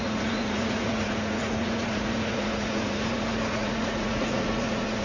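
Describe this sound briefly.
Industrial machinery running steadily: a constant hum over an even mechanical noise, typical of a baler's electric motor and hydraulic pump.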